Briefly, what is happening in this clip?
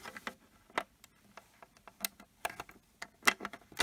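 Irregular clicks and taps of hard plastic parts and a screwdriver as an EST Genesis ceiling speaker strobe is taken apart by hand.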